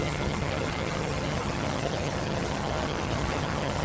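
Steady rushing of artificial waterfalls pouring over rocks into a lagoon, with faint voices of passers-by.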